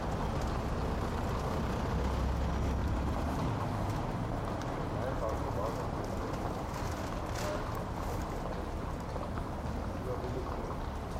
Esslingen am Neckar, Deutschland - Am Postmichelbrunnen
Policemen on horseback pass by
Sony PCM-D50
Esslingen, Germany, 10 January 2014